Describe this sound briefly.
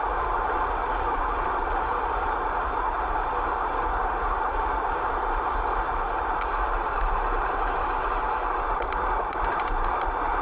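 Steady running noise of a vehicle driving along at speed, engine and road noise blended, with a few scattered light clicks.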